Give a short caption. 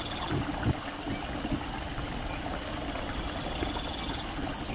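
Night insects calling in a regular repeating pattern of high chirps over a steady high hiss.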